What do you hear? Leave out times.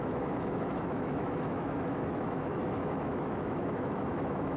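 Steady in-flight cabin noise of an Airbus A320 airliner: the even rush and drone of the jet engine and airflow, with a steady low hum running through it.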